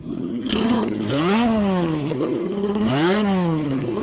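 Boat's VW 2.8 VR6 engine, exhausting out the back of the hull through a water-jacketed, baffled stainless exhaust, idles briefly and is then revved three times. Each rev rises and falls back.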